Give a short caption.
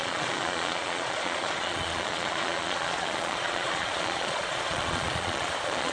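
Steady rushing and burbling of a shallow river's running water.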